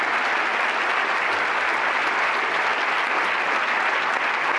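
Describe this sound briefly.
A large audience applauding, a long, steady round of clapping.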